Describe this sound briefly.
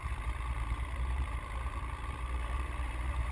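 Speedboat outboard motor running at high speed, heard from a camera on the transom, with wind buffeting the microphone and spray rushing past.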